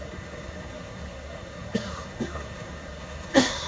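A person coughing: two small throat sounds about halfway through, then one loud cough near the end, over a low steady room hum.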